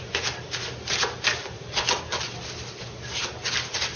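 A deck of playing cards being shuffled by hand: a quiet, quick run of soft flicks as the cards slide off one another.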